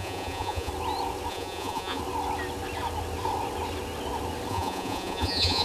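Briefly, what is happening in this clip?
Birds calling.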